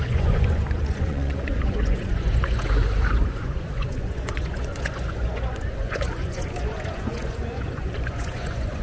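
Sea canoe being paddled across calm water: small splashes and drips with scattered sharp little clicks, over a low rumble that drops about three seconds in.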